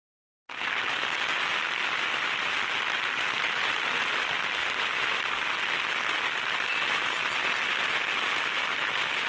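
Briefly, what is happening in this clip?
Heavy rain falling steadily on a paved street, a dense even hiss.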